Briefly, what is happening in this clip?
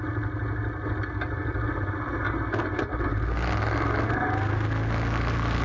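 ATV engine idling with a low, even throb.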